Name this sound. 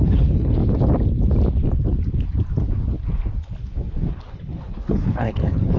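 wind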